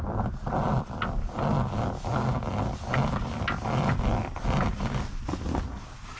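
Crab trap line hauled in hand over hand over the side of an inflatable dinghy: the rope scrapes and rubs against the rubber tube, with many irregular small clicks and knocks over a low rumble.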